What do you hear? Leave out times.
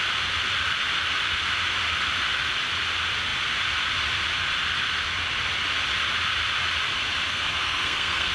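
Loud, steady rush of wind over a GoPro camera in wingsuit flight: an even hiss with a low rumble underneath.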